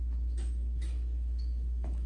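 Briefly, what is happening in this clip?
Slow, uneven clicks and taps from steps on an above-knee prosthetic leg, its knee joint and foot, over a steady low electrical hum. The leg is being walked on for the first time after fitting.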